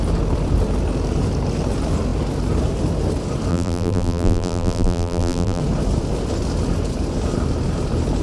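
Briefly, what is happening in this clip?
NSU Kettenkrad half-track's Opel four-cylinder petrol engine running steadily under way, a continuous low rumble heard from on board.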